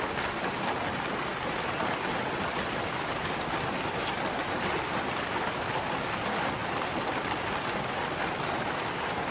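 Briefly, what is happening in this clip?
Steady rain falling on a tent: an even wash of many small drops, with no single loud hits standing out.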